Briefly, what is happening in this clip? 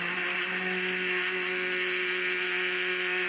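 Countertop electric blender grinding a jug of jamun, mint, crushed ice and soda.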